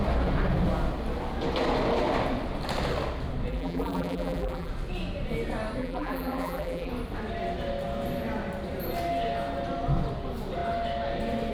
二水火車站, 彰化縣二水鄉 - In the station hall
In the station hall, lunar New Year
Binaural recordings, Sony PCM D100+ Soundman OKM II
Changhua County, Taiwan, 15 February 2018